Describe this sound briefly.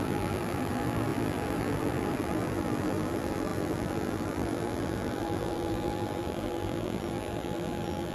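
Road milling machine at work, its diesel engine and cutting drum making a loud, steady mechanical din.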